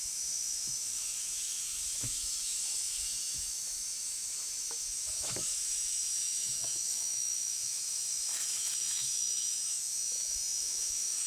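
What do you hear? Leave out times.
Steady, high-pitched chorus of insects, crickets or similar, shrilling without a break.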